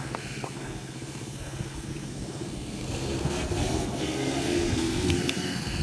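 Yamaha sport quad engines running on a dirt track. One passes close at the start, and the engine sound gets louder from about three seconds in.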